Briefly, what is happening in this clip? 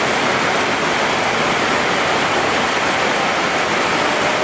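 Heavy rain pouring down, a dense steady hiss over the wet airfield.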